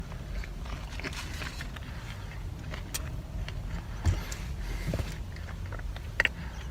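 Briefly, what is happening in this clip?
A person faintly chewing a mouthful of bacon, egg and cheese McGriddle sandwich, with a few soft mouth clicks, over a low steady rumble.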